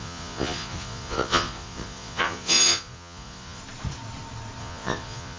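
Metal kitchen utensils, a coil whisk among them, tapping and clinking against a mixing bowl of flour: several sharp taps, then a short ringing metallic clatter about three seconds in, followed by a dull knock and a last light click.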